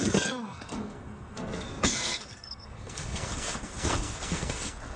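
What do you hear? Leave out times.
Rummaging through dumpster junk: a wooden crate, cardboard and scrap metal parts being shifted and dropped, with repeated knocks, clatters and rustling against the metal dumpster walls.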